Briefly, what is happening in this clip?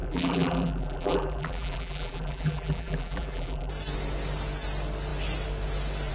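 Hands rolling and pressing a log of semolina dough on a granite countertop: soft, irregular rubbing strokes with a few light knocks.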